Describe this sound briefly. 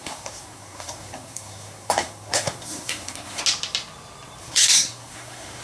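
Sharp plastic clicks and knocks as a small 12-volt rice cooker's inner tray and lid are handled and fitted in place, about half a dozen in all.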